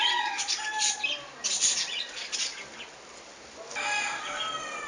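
Birds calling, with a pitched call near the start and another near the end, among short crackling sounds in the first half.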